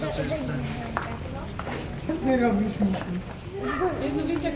Jelsa, Hrvatska - Church bells at noon
Voices of tourists passing by an old church in Jelsa, Hvar. At noon the bells start chiming and children sing to the bells.
Jelsa, Croatia, August 2014